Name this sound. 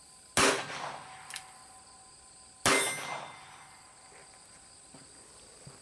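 revolver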